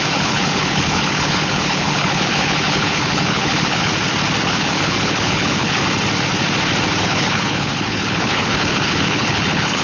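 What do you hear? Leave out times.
Band sawmill running, its blade ripping lengthwise through a teak log.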